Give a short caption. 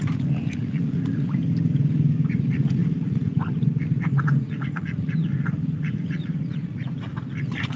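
A group of domestic ducks quacking and chattering continuously over a steady low hum.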